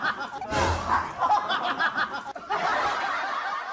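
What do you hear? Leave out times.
Snickering laughter.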